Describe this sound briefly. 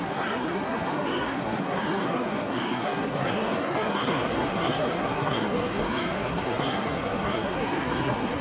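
Ocean surf washing onto a beach: a steady rushing noise.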